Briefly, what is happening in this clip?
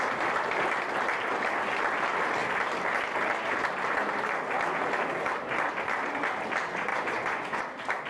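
Audience applauding an award winner.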